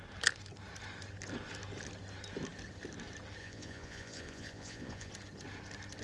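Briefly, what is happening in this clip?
Water lapping and slapping against a kayak hull, with many small irregular ticks and light wind on the microphone over a steady low hum.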